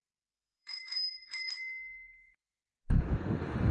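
A small bell rung in two quick pairs, four dings in all, ringing on and fading over about a second. It comes over dead silence. Near the end, steady outdoor street noise cuts in suddenly.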